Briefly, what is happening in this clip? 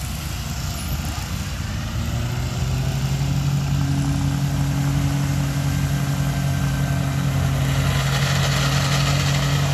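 Walker ride-on mower's engine running.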